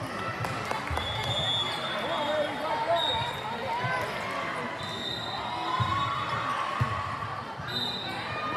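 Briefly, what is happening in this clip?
Volleyball gym with girls' voices calling out and cheering over one another, echoing in a large hall. Through it come short high sneaker squeaks on the court floor and the knocks of balls bouncing and being hit.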